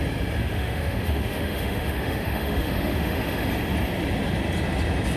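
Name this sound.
freight train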